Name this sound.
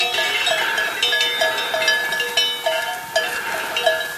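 cowbell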